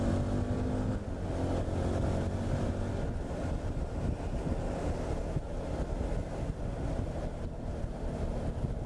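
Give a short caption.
A 2012 Suzuki V-Strom DL650's V-twin engine, fitted with an Akrapovič exhaust with the baffle left in, pulling under way.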